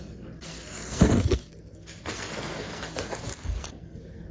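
Large cardboard shipping box being handled and moved, with rustling and scraping cardboard in two noisy stretches, the first the louder, and dull thumps as it is set down.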